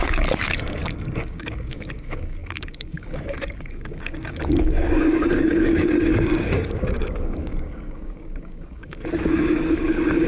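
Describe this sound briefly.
Breaking waves churning the shallow sea into whitewater, heard underwater as a loud rushing roar.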